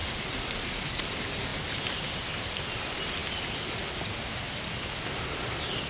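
Insects calling: a steady high-pitched drone, with four short, louder calls in a row about halfway through, each about half a second long.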